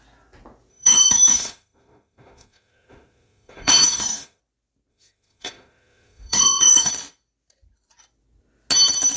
Sound effects > Objects / House appliances
METLImpt-Samsung Galaxy Smartphone, CU Wrench, Drop, On Tile Nicholas Judy TDC
Wrench drops on tile.
wrench, drop, tile, foley, Phone-recording